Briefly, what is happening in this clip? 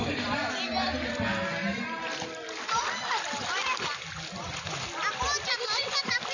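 Children splashing in a swimming pool, with children's high voices calling out over the water.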